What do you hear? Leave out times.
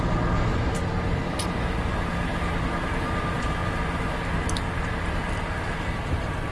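Cab interior sound of a Volvo FH500 truck's 13-litre inline-six diesel running steadily as the truck rolls slowly, a low drone with a few light clicks.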